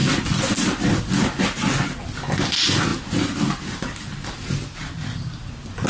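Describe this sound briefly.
A giant fluffy slime thickened with shaving foam being kneaded and squeezed by hand, giving quiet, irregular crackling pops and squelches. It crackles a lot.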